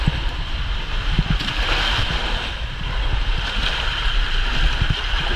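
Shallow seawater lapping and splashing against coral rock, with wind rumbling and buffeting on the microphone.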